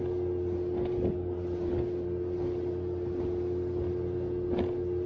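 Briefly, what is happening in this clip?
Small boat's outboard motor running at a steady cruising speed, a constant hum with a steady tone on top.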